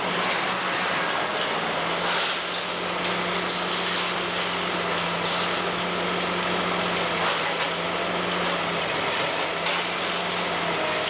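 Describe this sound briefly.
Komatsu PC400 high-reach demolition excavator's diesel engine running steadily under load with a constant hum. Intermittent crunching and grinding comes from the hydraulic jaw attachment breaking up reinforced concrete.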